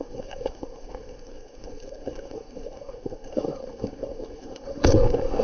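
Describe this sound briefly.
Muffled water sloshing and bubbling around an action camera held underwater.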